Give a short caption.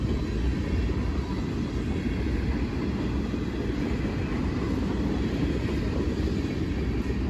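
A loaded freight train's tank cars and open-top gondolas roll past, their steel wheels rumbling and clacking over the rails.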